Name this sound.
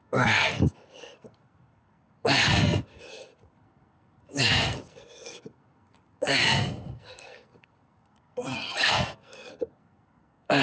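breathing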